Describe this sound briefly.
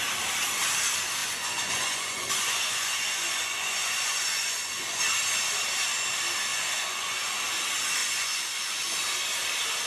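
Boxcars of a freight train rolling past at close range: a loud, steady hiss of steel wheels on rail. A loaded coal train on the next track runs alongside.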